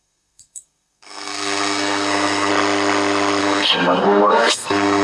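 AM radio static from a software-defined radio receiver: a steady buzz with hiss that starts about a second in. Near the middle a short voice-like fragment rises in pitch through the noise, the kind of fragment a psychophony session listens for as a spirit's reply.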